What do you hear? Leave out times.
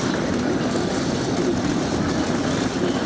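Steady city street ambience: a continuous low hum of distant traffic and urban noise, with no single sound standing out.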